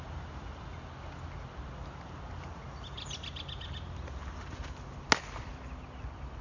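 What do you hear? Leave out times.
Birds chirping.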